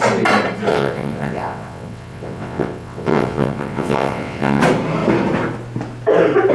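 People moving around a table: several sharp knocks and paper rustles, the loudest about five and a half seconds in, with a few brief low voices over a steady low hum.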